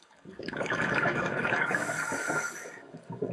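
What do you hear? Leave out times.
Scuba diver's regulator breathing underwater.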